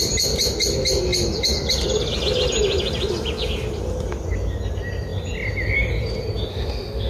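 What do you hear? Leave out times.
Outdoor birdsong chorus: many birds chirping and calling over a steady low rumble.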